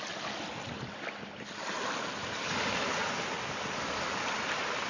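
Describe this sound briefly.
Sea waves washing onto the beach, the wash swelling and easing in several long surges, with wind buffeting the microphone.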